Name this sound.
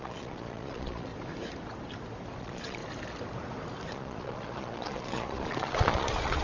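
wind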